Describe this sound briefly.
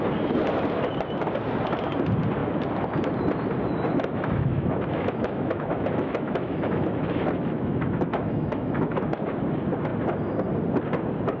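Many fireworks and firecrackers going off at once: a dense, unbroken barrage of cracks and pops with no single burst standing out.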